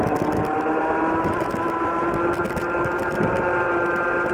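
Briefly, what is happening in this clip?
Rotax Junior Max 125cc two-stroke kart engine at racing load, its note climbing steadily as the kart accelerates along the straight.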